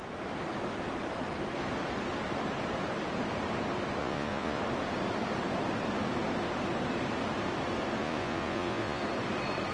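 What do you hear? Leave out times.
Long CN freight train rolling past, a steady roar of wheels on rail.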